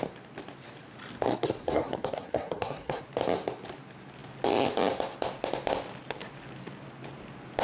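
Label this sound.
foam wing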